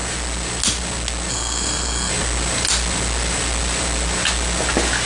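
Two sharp clicks about two seconds apart, then a few faint ticks, over a steady low hum, while the spirit burner under a model Stirling engine's hot cylinder is being lit.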